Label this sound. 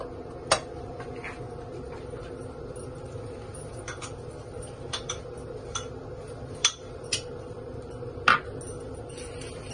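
spoon stirring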